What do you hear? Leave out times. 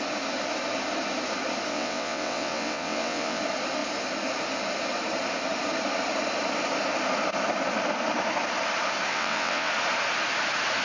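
SimJet 1200 model gas turbine engine running on a test stand, a steady loud jet rush.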